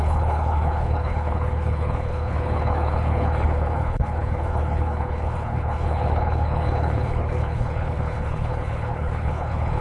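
Cabin noise of a 1957 Cessna 180 in flight: its 230-horsepower Continental O-470 six-cylinder engine and propeller drone steadily at high power.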